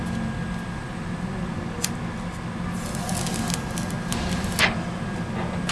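Handling of a smartphone in the hands: a few sharp clicks and taps and a brief patch of quick rustling clicks as fingers grip and turn the phone's glass and metal frame. The sharpest click comes about four and a half seconds in. A low steady hum runs underneath.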